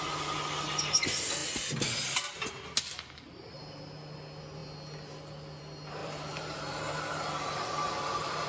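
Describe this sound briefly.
Double-end tapping machine cutting threads into steel rebar couplers: a steady machine hum with cutting noise that builds over two tapping cycles.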